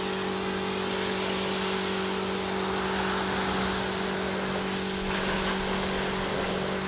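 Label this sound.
motor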